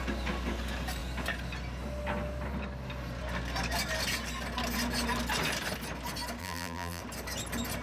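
John Deere 135C compact excavator's diesel engine running steadily, with scattered clicks and clanks while the boom and bucket are moved.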